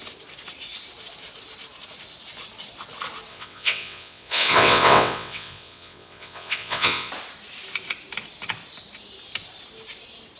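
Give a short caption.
Small, scattered clicks and ticks of a hand screwdriver backing out Phillips screws and of small metal parts being handled on a workbench.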